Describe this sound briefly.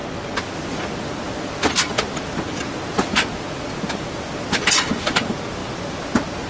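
Watchmaker's tweezers clicking and tapping against the small parts and screws of a quartz watch movement in its case.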